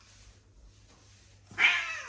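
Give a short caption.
Cat meowing while being bathed: several drawn-out meows, most falling in pitch.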